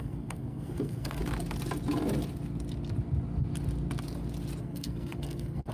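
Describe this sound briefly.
Plastic bags and candy wrappers rustling and crinkling, with small knocks, as items are sorted through by hand, over a low steady hum.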